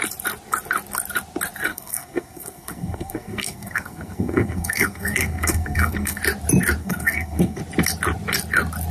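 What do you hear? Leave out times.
Close-miked chewing of dry edible clay: a run of sharp crunches and mouth clicks.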